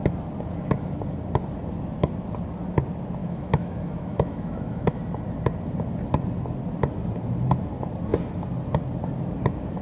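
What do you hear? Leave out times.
A soccer ball being juggled without a break.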